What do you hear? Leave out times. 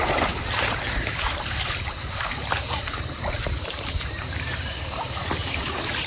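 Water splashing and dripping as a wet cast net is hauled up out of a shallow stream.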